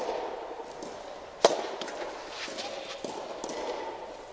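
Soft tennis rally: a rubber soft-tennis ball struck by a racket, one loud sharp hit about one and a half seconds in, with fainter hits and footsteps around it, echoing in a large hall.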